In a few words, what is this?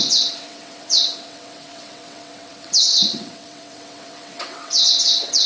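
toy mouse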